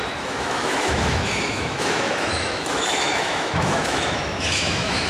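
Squash rally on a glass-walled court: a squash ball repeatedly struck by rackets and knocking off the walls and floor, over a steady background of hall noise.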